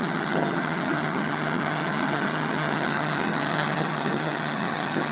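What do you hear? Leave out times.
Allis-Chalmers 180 tractor engine running steadily under load, pulling a Hesston 5530 round baler as it picks up hay. It grows louder as the rig comes closer, with a few short knocks.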